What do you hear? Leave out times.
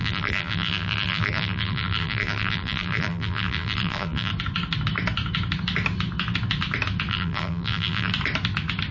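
Fast, continuous typing on a Morgan65 custom 65% mechanical keyboard fitted with lubed Holy Panda tactile switches and GMK keycaps.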